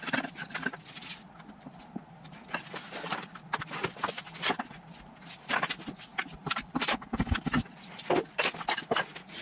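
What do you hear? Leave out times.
Hand tools knocking and clinking irregularly against a Nissan RB25 (R30A) gearbox casing, with short rattly stretches in between, while the two casing halves are worked apart.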